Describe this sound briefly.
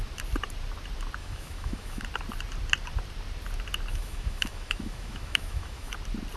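Underwater ambience: a steady low rumble with irregular sharp clicks and crackles.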